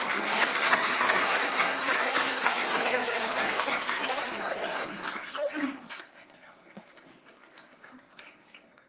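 Audience applauding, the clapping fading about five seconds in and dying away with a few scattered last claps.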